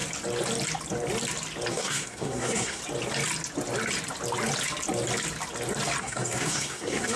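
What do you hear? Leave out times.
Consul CWL16AB 16 kg top-load washer agitating its load.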